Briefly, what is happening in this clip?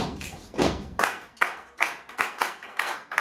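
A group doing body percussion: hand claps mixed with taps and thumps in tight rhythmic patterns.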